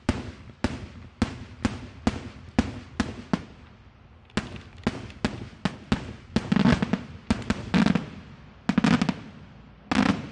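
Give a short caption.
Daytime aerial fireworks: shells bursting overhead in sharp, loud bangs, each with a trailing echo.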